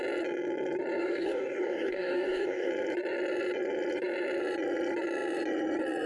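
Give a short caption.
Howler monkey roaring.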